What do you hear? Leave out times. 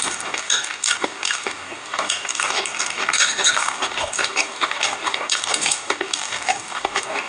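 Metal fork clinking and scraping against an enamel bowl in quick, irregular ticks as it scoops up mashed potatoes and liver.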